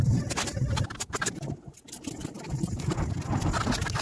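Steel plastering trowel scraping over wet plaster on a wall in a run of quick strokes, with a quieter pause about halfway through.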